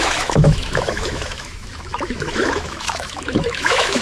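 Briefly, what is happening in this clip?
Kayak paddle strokes: the double-bladed paddle dipping and pulling through the water.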